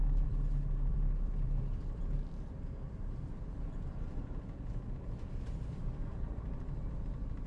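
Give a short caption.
Heavy motorhome driving.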